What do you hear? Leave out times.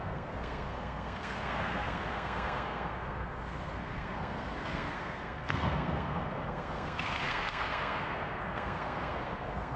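Ice hockey play: skate blades scraping and carving on the ice in repeated swishing rushes, with a few sharp knocks from sticks and puck.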